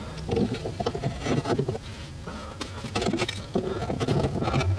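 A 6mm V-tool hand-carving a groove in wood: a run of short, irregular scraping cuts with a few sharper clicks as the edge bites and breaks off chips.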